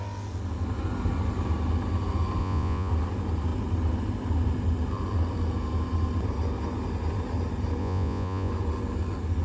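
Shoe-repair finishing machine's motor running steadily, its spindle cutter grinding a stitch groove into the edge of a new leather sole. The cutting noise rises about a second in as the sole is pressed to the cutter.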